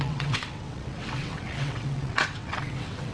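Scattered plastic clicks and taps as the set-top box's black plastic case is handled and its circuit board lifted out, over a steady low hum.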